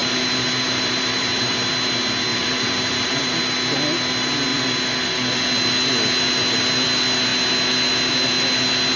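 Stick vacuum cleaner running steadily: a constant motor whine with a high steady tone over a broad rush of air.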